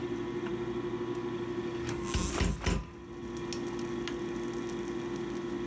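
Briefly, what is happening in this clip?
Power hammer blows driving handled texturing tools into a red-hot steel plate, over a steady hum.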